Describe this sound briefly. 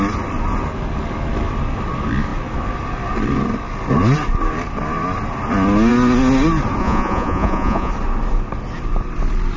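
Motocross dirt bike engine heard from on board, revving up and dropping back again and again as the rider accelerates, shifts and brakes around the track.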